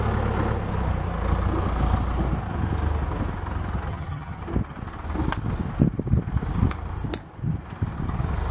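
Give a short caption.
Farm tractor with a front dozer blade, its engine running steadily as it pushes and spreads loose soil.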